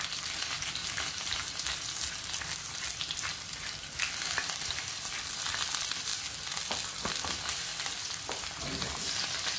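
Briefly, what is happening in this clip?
Button mushrooms frying in hot olive oil in a nonstick pan: a steady sizzle with scattered small crackles and pops.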